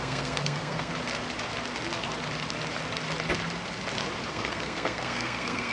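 A burning farmhouse and barn crackling and popping, over the steady hiss of water jets from fire hoses and a low steady hum. A brief high steady tone sounds near the end.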